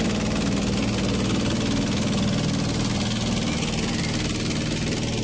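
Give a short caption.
Motor boat engine running steadily with an even drone.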